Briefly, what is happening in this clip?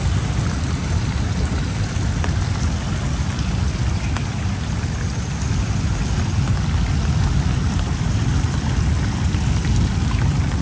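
Steady rain falling, with scattered drops ticking, over a continuous low rumble.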